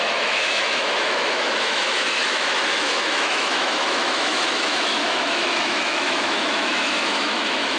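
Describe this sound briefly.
Harrier jump jet hovering, its Rolls-Royce Pegasus vectored-thrust turbofan making a loud, steady jet noise that holds without change.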